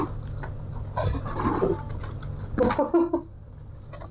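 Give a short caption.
Eating by hand from a plate: chewing and mouth sounds, with scattered light clicks of fingers and food against the plate. A few short murmured voice sounds come through, over a steady low hum.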